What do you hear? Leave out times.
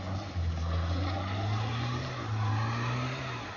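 Toyota Avanza engine revving hard under load as the car struggles up a steep dirt slope, its pitch rising and falling.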